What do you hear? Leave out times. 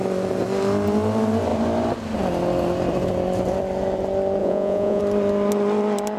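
Rally car engine revving hard through rises and falls in pitch as it comes on.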